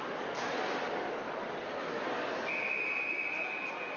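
Swim referee's long whistle: one steady high blast of about a second and a half, starting past the middle, the signal for swimmers to step up onto the starting blocks. It sounds over a steady hubbub of crowd chatter.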